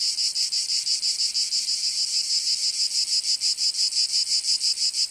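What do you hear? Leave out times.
Loud insect chorus.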